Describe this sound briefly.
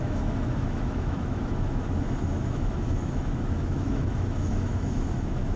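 Road traffic heard from inside a stationary vehicle over a steady low engine hum.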